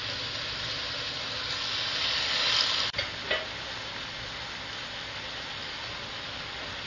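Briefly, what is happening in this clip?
Marinated chicken pieces sizzling as they shallow-fry in hot vegetable oil in a non-stick skillet.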